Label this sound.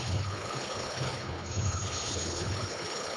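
grinder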